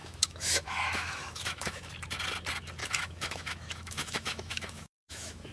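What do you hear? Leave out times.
Close-up eating sounds: chewing, wet lip smacks and mouth clicks, with short breathy exhales, over a steady low hum.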